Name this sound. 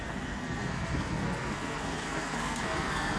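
road traffic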